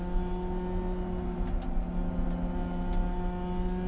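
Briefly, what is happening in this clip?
Race car's rotary engine heard from inside the cabin under hard acceleration. Its pitch climbs steadily through the gears.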